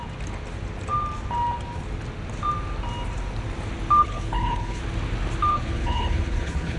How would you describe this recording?
two traffic signs giving acoustic signals in matsumoto city - traffic and passenger passing by, international city scapes - social ambiences and topographic field recordings